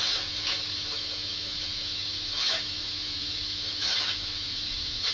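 DCC sound decoder in a Hornby Duchess steam locomotive model playing stationary steam sounds through its small speaker: a steady hiss with a faint hum under it, broken by about five short, louder puffs of steam at irregular intervals.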